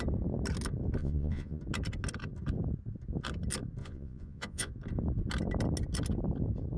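Ratchet wrench clicking in short irregular runs as it tightens the clamp bolt on a battery terminal, over a steady low rumble.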